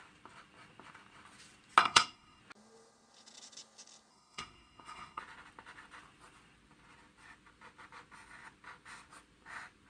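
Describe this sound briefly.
Pencil drawing on paper: short scratchy strokes, on and off.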